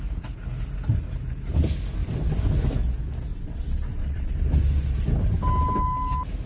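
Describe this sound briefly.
A 2005 Dodge Ram's engine running at low speed, heard from inside the cab as the truck is driven slowly, with the windshield wipers sweeping. The engine's exhaust manifold leaks through broken studs.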